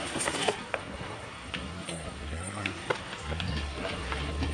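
Low engine rumble of a Jeep Wrangler crawling slowly over sandy mounds, swelling about two seconds in and again near the end, with scattered crackles and clicks.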